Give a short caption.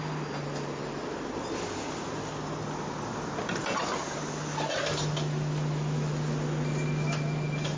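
An Alexander Dennis Enviro200 single-deck bus pulls into the stop with a high brake squeal.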